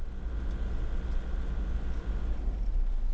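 Steady low rumble of a camper van's engine and tyre noise heard from inside the cabin while driving on a wet road.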